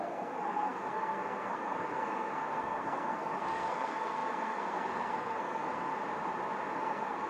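A stationary ČD class 460 electric unit running its on-board equipment: a high whine rises in pitch in the first second and then holds steady, like a rotary converter settling at speed, over a steady hum of blowers.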